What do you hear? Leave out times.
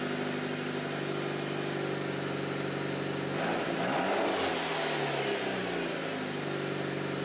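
Mitsubishi Lancer Evolution 9's 4G63 turbocharged four-cylinder engine idling steadily through a freshly fitted test pipe in place of the catalytic converter, so the exhaust runs catless.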